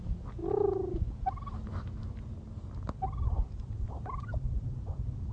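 Domestic turkey gobbling about half a second in, followed by a few shorter calls spaced a second or so apart.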